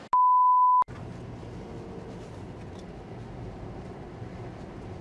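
A single pure censor bleep lasting under a second, then the steady road noise of a vehicle driving, heard from inside it.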